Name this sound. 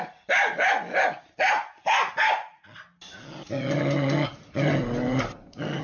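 dog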